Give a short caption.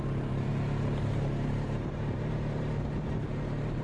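ATV engine running steadily under way on a sand and dirt trail, its low hum wavering slightly with the throttle over tyre and trail noise.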